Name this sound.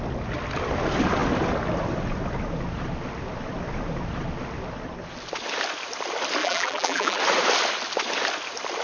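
water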